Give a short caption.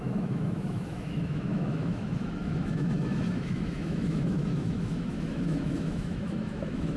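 Electric passenger trains standing at station platforms.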